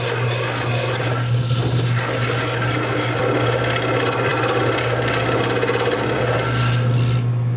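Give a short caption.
Jet wood lathe running with a steady hum while a hand-held turning tool cuts and scrapes the spinning wood blank.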